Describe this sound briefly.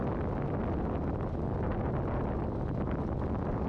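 Kawasaki Vulcan 900's V-twin engine running steadily as the motorcycle rides along, with wind buffeting the microphone.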